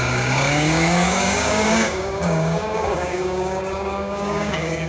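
Rally hatchback's engine accelerating hard from a standing start, revs climbing for about two seconds, then a quick upshift at about two seconds in and the engine pulling on in the next gear as the car moves away.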